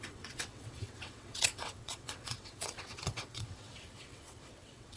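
Small scissors cutting through cloth fabric: a run of faint, quick, irregular snips that stops about four seconds in.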